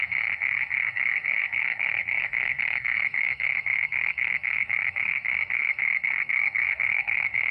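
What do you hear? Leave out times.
A small animal calling from the ground: a loud, high, rapidly pulsing trill held at one pitch.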